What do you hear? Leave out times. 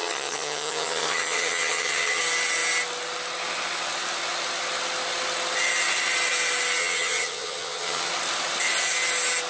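Small angle grinder with a cutoff wheel spinning up and running at a steady whine.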